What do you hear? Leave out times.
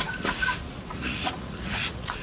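Stiff-bristled grooming brush swept in short strokes over a horse's coat, with the grain of the hair.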